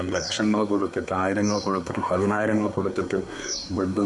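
A man talking, with a bird chirping in the background: three short, high chirps that sweep downward in pitch.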